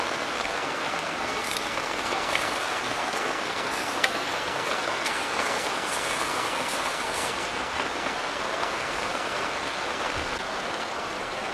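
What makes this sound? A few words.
rain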